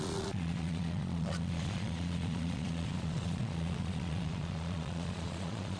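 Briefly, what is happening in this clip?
Engines of classic cars running as they drive away along the road, over a steady wind rumble on the microphone.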